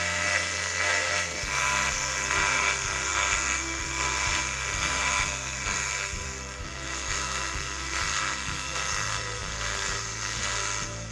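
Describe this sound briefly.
AC TIG welding arc on aluminium from a VIPER 180 AC/DC inverter welder, giving a steady, dense electrical buzz.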